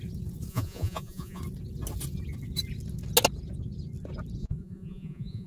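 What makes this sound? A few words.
cookware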